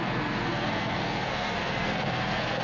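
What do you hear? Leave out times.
Diesel engine of a Bell 4206D tractor running steadily as it turns around pulling a Soil-Max tile plow.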